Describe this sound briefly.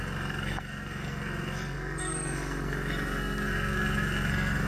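A steady mechanical hum made of several held tones, from electrical equipment running in the room.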